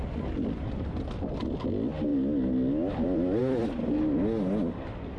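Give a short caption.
Enduro dirt bike engine heard from the rider's position, revving up and easing off over and over as it is ridden along a rough trail, its pitch rising and falling with the throttle.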